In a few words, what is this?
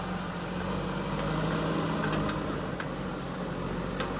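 backhoe loader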